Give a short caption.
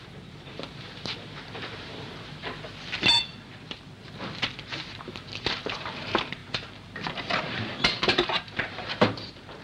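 Irregular clinks, taps and knocks of metal and crockery being handled, a few with a brief ringing tone.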